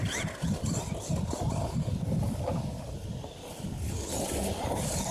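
Radio-controlled monster truck running on a dirt track: motor and tyres on loose dirt, with irregular low thumps through the first half.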